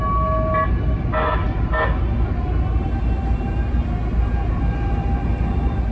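Siemens P2000 light-rail train sounding its horn as it pulls away: one held note about half a second long, then two short toots. A steady low rumble follows, with a faint rising whine as the train gathers speed.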